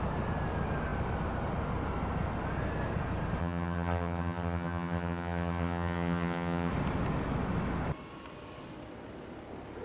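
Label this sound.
jet aircraft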